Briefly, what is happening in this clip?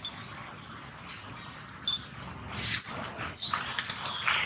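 Baby macaque screaming.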